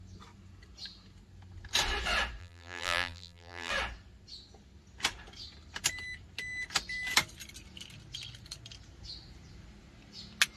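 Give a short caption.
Toyota Fortuner's starter trying to crank on a failing battery.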